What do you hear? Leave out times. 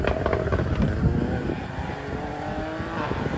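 Rally car engines at high revs on a tarmac stage, the pitch climbing and dropping as the cars accelerate and lift.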